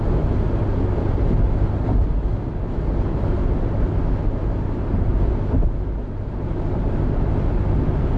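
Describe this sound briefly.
Steady road, tyre and engine noise inside the cabin of a Jeep Grand Cherokee cruising at highway speed, with a deep rumble and wind noise. The noise dips briefly a few times.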